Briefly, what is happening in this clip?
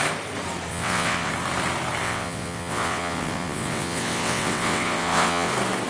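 Jeep Wrangler rock crawler's engine revving in repeated bursts, its pitch climbing and dropping as the driver works the throttle to crawl over muddy rock. Short bursts of rushing noise come in between.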